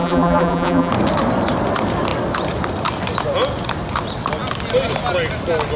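Thoroughbred racehorse walking on a hard-packed road, hooves clip-clopping in an uneven walking beat, with people talking in the background.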